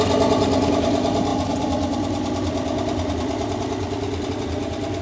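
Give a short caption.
Hotchkiss SPz kurz armoured personnel carrier's engine running steadily at idle.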